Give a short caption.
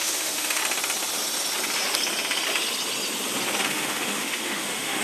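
Electric-driven hemp bud stripper running: a steady mechanical rattle and clatter from its motors and chain feed as hemp stalks are fed through and stripped.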